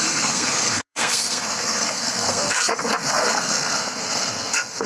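Steady hiss, broken by a brief dropout a little over half a second in. After it, a metal spatula stirs and turns raw mutton and spices in a large aluminium cooking pot, with a few knocks against the pot.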